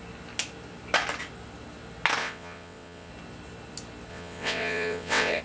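Plastic markers being handled at a table: a few sharp clicks and taps. A short, high, steady vocal sound comes about four and a half seconds in.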